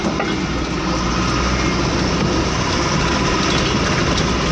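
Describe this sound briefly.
Passenger train running at speed, heard from inside a coach: a steady noise of the wheels on the track and the carriage.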